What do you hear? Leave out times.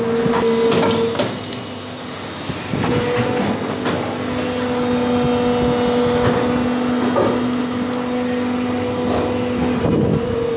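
Injection moulding machine running.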